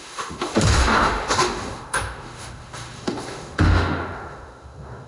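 Two thumps of a door, about half a second in and again about three seconds later, each with a short ringing tail. Smaller clicks and rattles, such as a latch or handle, come before and between them.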